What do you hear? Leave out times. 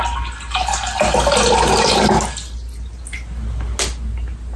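Water poured from a glass pitcher into a glass bowl.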